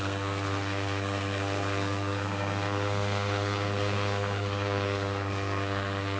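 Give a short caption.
Inside the cabin of a small light propeller airplane in flight: the engine and propeller drone steadily with a strong low hum.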